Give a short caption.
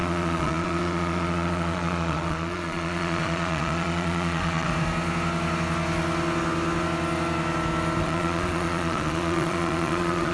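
Twin outboard motors on a speedboat running steadily at high speed, with water rushing and splashing in the wake.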